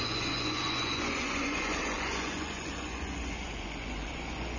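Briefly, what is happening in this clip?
Heavy diesel trucks climbing a steep hill close by. A Mitsubishi Fuso Fighter box truck passes with a steady high whine over its engine. After an abrupt cut, another truck engine grows louder as it comes up the grade.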